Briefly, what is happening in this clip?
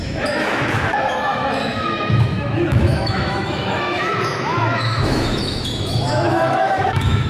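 Basketball game in a gym: the ball bouncing on the hardwood court among indistinct shouting and chatter from players and spectators, echoing in the large hall.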